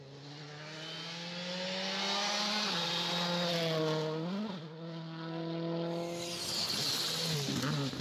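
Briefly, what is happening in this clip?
R5 rally cars passing flat out one after another, their 1.6-litre turbocharged four-cylinder engines revving hard. The pitch climbs through each gear and drops sharply at every shift and lift-off, and the sound swells and fades several times as cars go by.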